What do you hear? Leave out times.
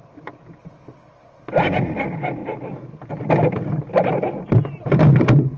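Knocks, clicks and rubbing from hands handling the RC car's body shell right at the mounted camera, coming in two bouts with a quieter gap before the first.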